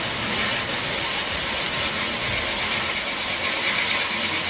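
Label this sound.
firework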